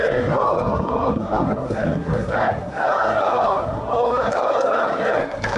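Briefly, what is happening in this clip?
Large crowd of football supporters chanting together in unison, many voices at once.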